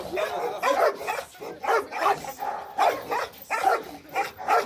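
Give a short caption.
A young male crossbred guard dog barking rapidly and without let-up.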